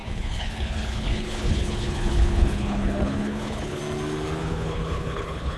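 Electric-powered Hangar 9 DHC-2 Beaver RC model flying past, its Hacker brushless motor and Xoar propeller giving a steady drone that drops in pitch about halfway through as the plane passes and climbs away. Gusty wind rumbles on the microphone underneath.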